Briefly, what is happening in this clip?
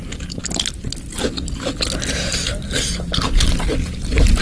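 Close-miked eating sounds: a person biting, crunching and chewing food, with many short crackles and a few louder crunches along the way.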